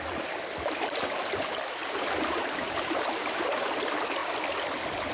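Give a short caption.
Shallow creek water running steadily over a rocky bed, a continuous babbling rush with a few faint ticks.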